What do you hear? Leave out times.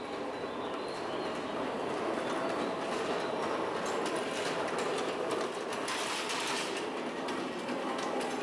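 A train running on rails, a steady rumble with rapid clicking of wheels over the track.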